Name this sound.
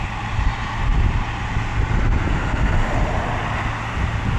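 motor grader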